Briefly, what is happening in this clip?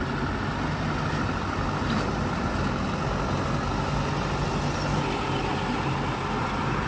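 Diesel engines of a Komatsu mini excavator and a dump truck running steadily.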